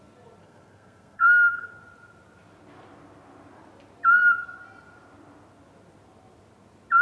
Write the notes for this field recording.
The scops owl is back to the city square and he's in a good shape.